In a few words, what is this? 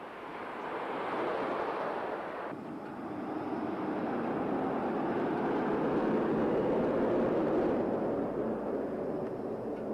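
rushing noise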